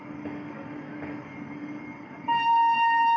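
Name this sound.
train horn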